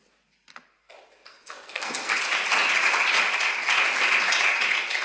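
Audience applauding, starting about one and a half seconds in and holding steady through the rest.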